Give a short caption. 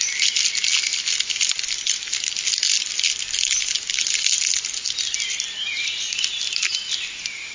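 Small birds chirping on and off in woodland.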